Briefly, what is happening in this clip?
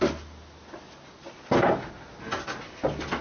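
Heavy wooden window shutter panels being lifted down and moved by hand: irregular wooden knocks and scrapes against the frame.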